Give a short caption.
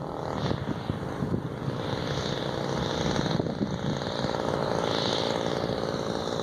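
NGH 35cc single-cylinder two-stroke gas engine of a quarter-scale Piper Cub model airplane running in flight, a steady drone growing louder as the plane comes closer.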